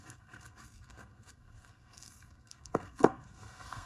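Fishing sinker set down on the work surface: two sharp knocks close together about three seconds in, the second louder, over faint rustling of line being handled.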